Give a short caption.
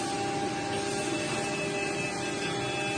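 Five-axis CNC router's spindle whining steadily as its cutter carves a rotating wooden workpiece on the machine's lathe axis, with an even cutting hiss under the whine.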